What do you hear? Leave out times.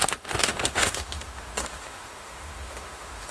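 Boxed neckband earphones being handled and sorted.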